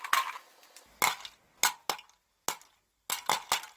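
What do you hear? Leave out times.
Popcorn kernels popping in a homemade popper cut from an aluminium drink can: a dozen or so sharp pops at irregular intervals.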